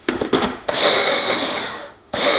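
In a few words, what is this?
food chopper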